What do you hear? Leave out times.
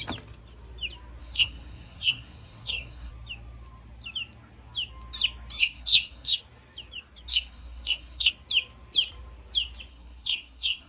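Newly hatched chicks peeping.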